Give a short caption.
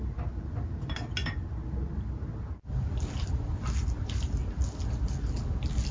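A spoon clinks faintly against a ceramic bowl a couple of times as gravy is ladled onto rice.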